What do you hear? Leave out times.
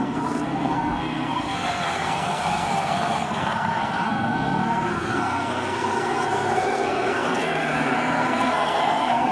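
Electric motors and geared drivetrains of radio-controlled scale crawler trucks whining as they crawl over dirt and rocks, the pitch rising and falling with the throttle, several lines of pitch at once.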